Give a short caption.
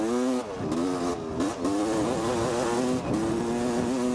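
1985 Honda CR250R's single-cylinder two-stroke engine under way, its pitch rising and falling several times with the throttle.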